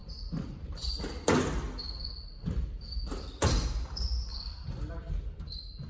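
Squash rally: the ball smacks off rackets and the walls in a quick run of sharp hits about every half second, with shoes squeaking on the wooden court floor between shots.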